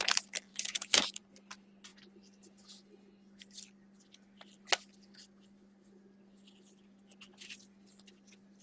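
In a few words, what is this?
card wrapper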